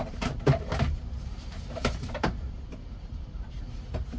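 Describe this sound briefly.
Short clicks and knocks from hands handling a steering wheel and column.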